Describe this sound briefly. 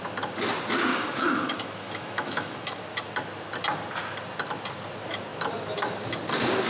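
Wrench working the adjusting nuts on a Hyundai Porter's front strut rod: irregular metallic clicks and knocks, the rod's nuts being turned to shift the wheel back and set the caster.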